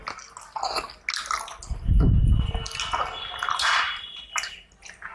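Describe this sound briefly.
Close-up eating sounds: chewing and biting, with wet squishing as rice and curry are mixed by hand and fingers clicking and scraping on steel plates.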